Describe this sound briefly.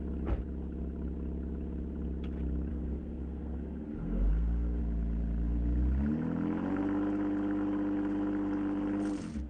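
2018 Camaro RS's V6 revving hard through a burnout in Tour mode.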